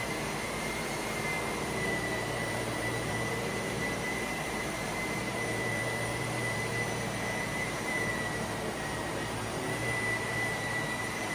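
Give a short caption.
Hand-held rotary sander running steadily under load, sanding old paint off a truck cab's door: a constant hiss with a steady high whine that wavers slightly.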